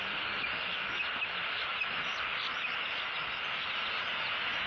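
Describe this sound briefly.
Outdoor ambience picked up by an eagle-nest camera's microphone: a steady faint hiss.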